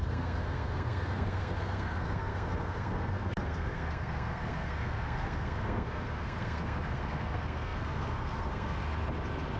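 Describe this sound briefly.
Steady engine and tyre noise of an open-cab military side-by-side utility vehicle, heard from the driver's seat while driving on paved and gravel road.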